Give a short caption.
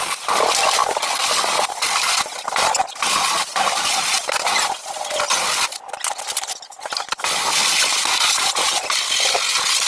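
Hand-sanding or scraping of dried filler patches on a plastered wall: irregular rasping strokes of a hand tool against the wall.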